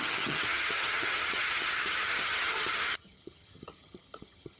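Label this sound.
deep frying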